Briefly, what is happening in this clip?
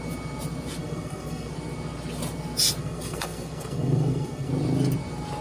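Steady low machine hum, with a few sharp metallic clinks of tools and filter parts being handled.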